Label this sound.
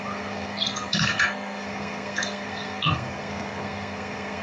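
computer mouse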